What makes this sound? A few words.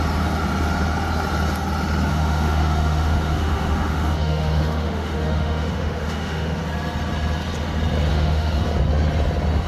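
combine harvester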